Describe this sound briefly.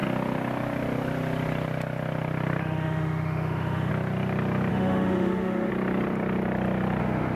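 Eurocopter EC155 twin-turbine helicopter on approach, its rotor and turbine noise steady and slowly growing louder as it nears.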